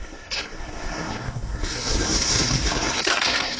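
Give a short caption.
Skateboard wheels rolling over rough asphalt, with sharp clacks of the board hitting the pavement several times.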